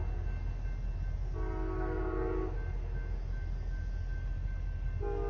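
Amtrak passenger train's horn sounding a chord in separate blasts as the train pulls away. One blast ends just at the start, a second lasting about a second comes in the middle, and a third begins near the end, all over a low steady rumble.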